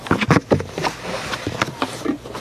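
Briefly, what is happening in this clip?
Knocks, bumps and rustling from a plastic bucket of hydraulic oil being picked up and handled over a filler funnel.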